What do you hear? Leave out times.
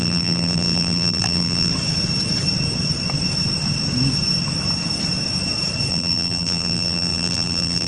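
A steady high-pitched insect drone that holds one pitch throughout, over a low background rumble.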